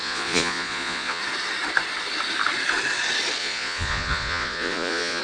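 Model train running on the layout's track: a steady whirring hiss broken by a few sharp clicks, with a short low rumble about three and a half seconds in.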